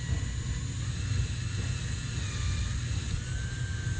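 Power drill running under load as its bit drills out the stripped threads of a screw hole in a paintball marker body: a steady motor whine over a low rumble, dropping a little in pitch about three seconds in.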